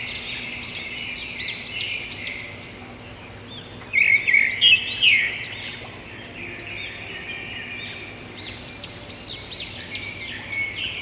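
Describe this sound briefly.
Pencil scratching on sketchbook paper in quick hatching strokes.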